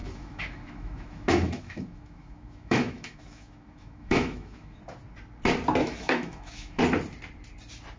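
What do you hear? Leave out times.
Hammer blows knocking apart a painted wooden shelving cabinet.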